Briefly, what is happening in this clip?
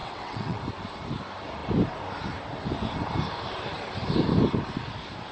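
Airliner engine noise running steadily.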